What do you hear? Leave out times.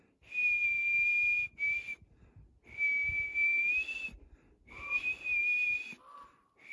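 A man whistling a tune in short phrases of held notes and a few upward slides, with brief pauses between the phrases.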